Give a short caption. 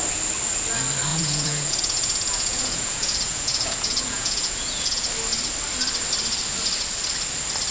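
Insects calling.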